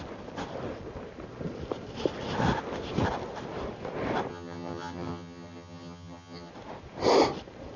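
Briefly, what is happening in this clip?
Short breathy sniffs or snorts through the nose, a scattering of them.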